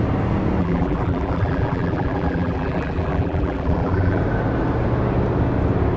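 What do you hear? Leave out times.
Steady low rumble and mechanical hum of city background noise, with faint higher tones now and then.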